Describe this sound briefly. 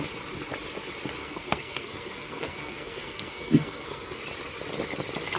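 Pot of browned chicken in water bubbling at a boil, a steady faint patter of small pops: the stock (yakhni) for chicken pulao cooking down.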